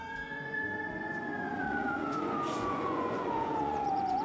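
Fire engine driving with its siren wailing: the tone holds high, slowly falls over about four seconds, then rises again near the end, over the steady rumble of the truck.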